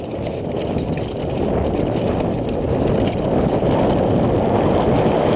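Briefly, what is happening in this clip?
Mountain bike descending a dirt singletrack heard from a helmet camera: wind rushing over the microphone together with tyre and frame rattle, swelling and fading with speed.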